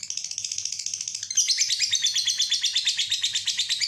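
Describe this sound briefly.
Lovebird giving the long 'ngekek' chatter prized by keepers.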